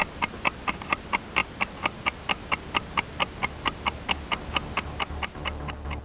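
Rapid, even ticking, about four ticks a second, over a steady low hum. The ticks fade out near the end.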